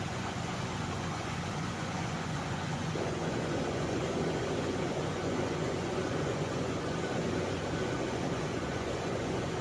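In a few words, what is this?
engine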